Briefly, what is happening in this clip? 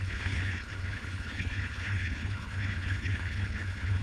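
Suzuki KingQuad 700 ATV's single-cylinder four-stroke engine running steadily while riding a rough dirt road.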